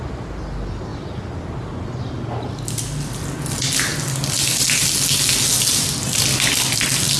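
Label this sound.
water splashing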